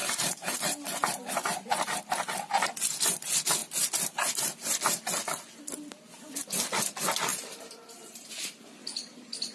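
Mustard seeds and cumin being ground on a flat stone slab with a stone roller (Bengali shil-nora): quick, even back-and-forth strokes of stone rubbing and scraping on stone over the gritty seeds. The strokes die away about eight seconds in.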